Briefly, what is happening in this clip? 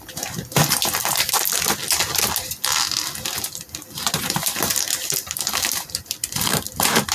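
Plastic shipping bag crinkling and tearing as it is worked open, an irregular run of rustles and sharp crackles.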